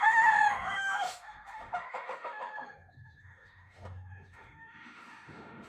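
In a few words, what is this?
rooster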